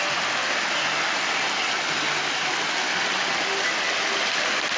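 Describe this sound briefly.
Small woodland stream rushing over little cascades: a steady rush of water.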